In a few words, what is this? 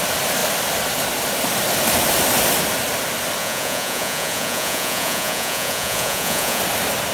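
waves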